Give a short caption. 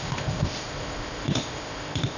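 Computer mouse buttons clicking, about ten short, sharp clicks at irregular intervals, as menus are opened and items selected.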